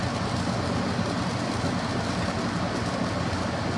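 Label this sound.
hum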